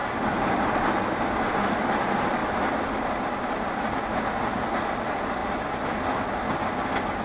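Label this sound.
traffic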